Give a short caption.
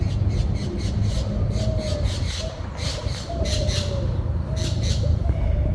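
Birds calling in a tree: short, high-pitched calls in quick runs, repeated over and over, over a steady low rumble.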